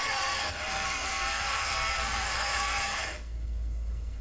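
LEGO Technic Control+ electric motor whining through its plastic gear train as the Liebherr R 9800 model's turntable is driven in the app's build test. The pitch dips briefly less than a second in, and the whine stops a little over three seconds in.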